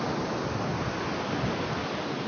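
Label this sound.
ocean waves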